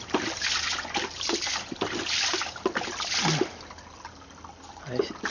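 Water splashing and bubbling in a home fish tank as a plastic bottle is worked through it during cleaning. The sound comes in uneven bursts and drops away for a moment about three and a half seconds in.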